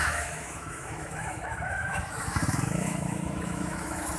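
Motorbike traffic: small motorbike engines running and passing close by, with a rush of noise at the start and an engine's low, fast pulsing in the second half.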